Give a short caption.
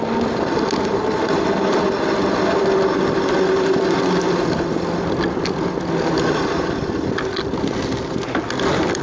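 Bicycle riding on pavement, heard from a camera mounted on the bike: steady tyre and wind noise with a hum that wavers in pitch, and scattered clicks and rattles from bumps in the road.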